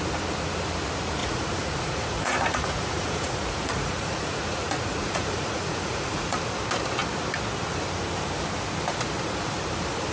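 Light, scattered clicks and taps as wooden skewers and rolled chicken breasts are handled against a stainless steel tray and wire rack, the sharpest cluster about two and a half seconds in, over a steady faint hiss.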